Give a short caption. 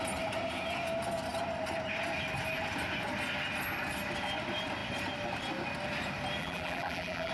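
Caterpillar D10N crawler dozer's V12 diesel running under load as it moves on its steel tracks, with clanking track noise.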